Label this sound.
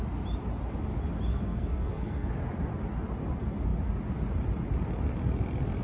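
ambient noise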